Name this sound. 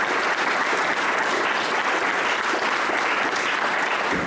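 applause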